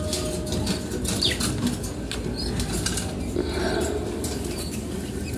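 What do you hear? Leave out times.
Light clicks and rustling as a terracotta clay nest pot is handled against the wire mesh of a budgerigar cage.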